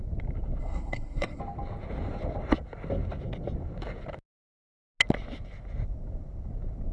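Wind rumbling on the microphone, with scattered clicks and scrapes of close handling. The sound cuts out completely for under a second about four seconds in and comes back with a sharp click.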